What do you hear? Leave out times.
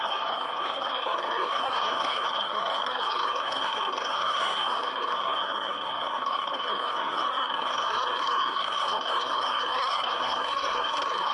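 Helicopter running close by, a loud, steady engine-and-rotor drone with a high whine over it.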